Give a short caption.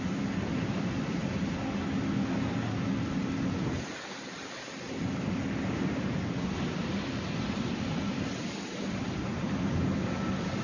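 Lumber mill machinery running loudly: a steady mechanical din with a constant low hum, with short bursts of hiss several times.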